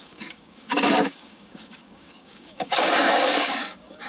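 Snow shovel scraping wet, slushy snow along an asphalt driveway: a short scrape, then a longer, louder scrape lasting about a second.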